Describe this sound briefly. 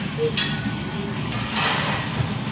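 Garden hose spray nozzle on its shower setting spraying water onto a dirty tennis ball, a steady hiss of spray.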